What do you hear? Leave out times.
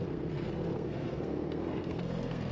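Suzuki LT-Z sport quad's engine running under the rider, its revs rising and falling again and again as it is throttled on and off, with the engines of nearby dirt bikes and quads mixed in.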